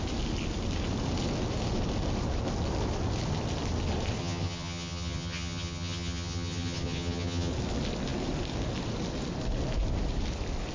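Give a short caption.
Heavy rain falling in a steady hiss, with a few brief low bumps.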